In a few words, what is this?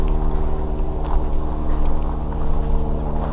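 footsteps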